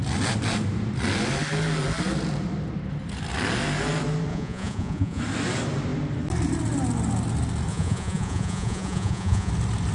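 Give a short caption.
Monster truck engines running loud, revving up and down in rising and falling surges a few times.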